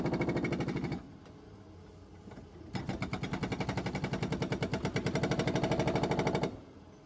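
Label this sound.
hydraulic hammer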